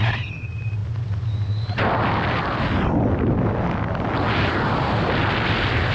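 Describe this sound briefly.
Wind rushing over the microphone of a skydiver's camera under an open parachute canopy.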